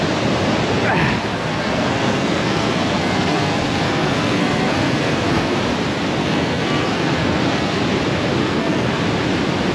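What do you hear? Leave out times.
Waterfall rushing, a steady even wash of falling water.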